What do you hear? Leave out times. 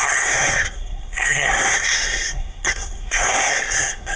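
Newborn baby crying: about four long wails with shorter cries between them.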